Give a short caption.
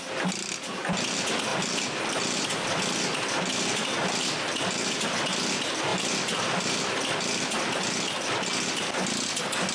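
1902 15 hp Reid hot-tube-ignition stationary engine running, its firing strokes and clattering mechanism beating in a steady rhythm.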